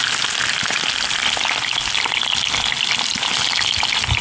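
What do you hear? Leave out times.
Starch-coated sandfish shallow-frying in hot oil in a cast-iron skillet.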